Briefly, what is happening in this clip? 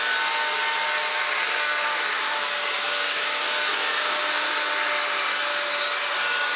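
Hoover Quick Broom 2 two-speed stick vacuum running steadily with a motor whine as it is pushed over carpet.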